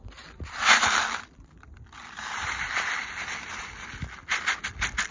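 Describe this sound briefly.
Close handling noise: a small plastic container of airsoft BB pellets being shaken and handled, with a quick run of clicking rattles and several loud rustling bursts.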